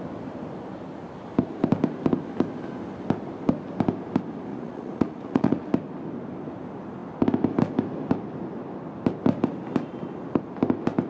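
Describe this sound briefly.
Aerial firework shells bursting in rapid volleys: strings of sharp bangs over a continuous rumble of reports.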